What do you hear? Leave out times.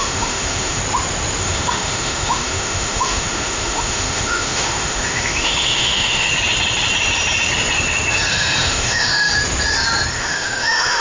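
Steady high buzz of insects such as crickets or cicadas.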